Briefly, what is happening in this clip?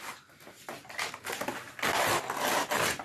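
Cardboard box and white plastic packaging tray of a toy train set being opened and handled, rustling and scraping.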